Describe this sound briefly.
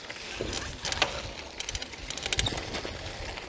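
Bicycle rattling and clicking as it rides over a bumpy dirt road, with a low rumble of wind and tyre noise.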